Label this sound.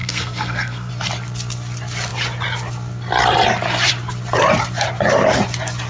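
dog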